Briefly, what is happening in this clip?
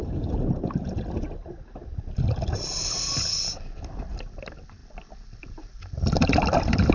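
A diver breathing through a regulator underwater.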